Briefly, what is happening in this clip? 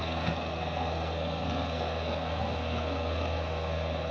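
Diesel engine of a Russian-built Belarus tractor working hard under heavy load while hauling a loaded trolley through soft ground.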